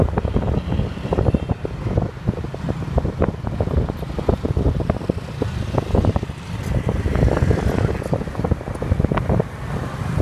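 Wind buffeting the microphone on a moving motorcycle, a heavy gusty rumble with irregular flutters, over the bike's engine and passing road traffic.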